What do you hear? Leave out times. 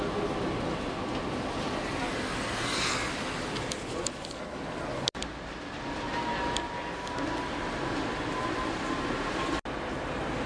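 Inside a moving tram: a steady rumble of wheels on the rails and running gear.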